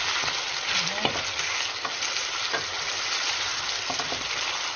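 Pork pieces frying in oil in a metal pot, a steady sizzle full of small crackles, stirred now and then so that a few sharper clicks and scrapes come through. The pan is on fairly high heat and the meat is starting to stick to the bottom.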